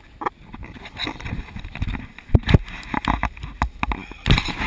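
Scattered knocks and thumps of handling and gear aboard a small inflatable boat with a wooden floor, with two loud sharp knocks about two and a half seconds in and a short burst of rustling noise near the end.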